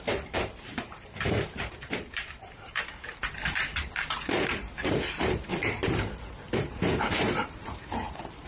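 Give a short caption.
A dog moving in and out of a metal wire crate, making many irregular clicks, knocks and rattles as it steps.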